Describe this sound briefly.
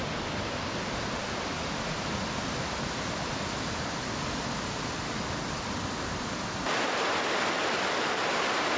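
Bull Creek Falls, a 28 ft cascade, rushing steadily.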